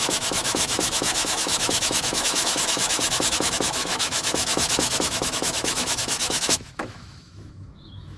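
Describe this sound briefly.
Hand sanding of filler on a fibreglass car bumper with 80-grit paper on a sanding block.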